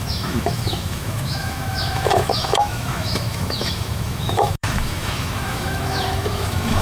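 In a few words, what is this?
cleaver, chicken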